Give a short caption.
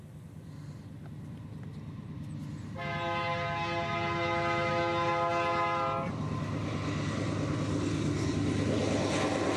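Canadian Pacific diesel freight locomotives approaching, their engines rumbling and growing louder.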